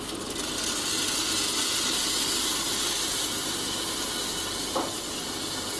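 Freshly roasted coffee beans dropping out of a small drum roaster's door into its cooling bin, a steady rushing rattle as the stirring arm turns them over the cooling fan. This is the drop that ends the roast once the colour matches the reference.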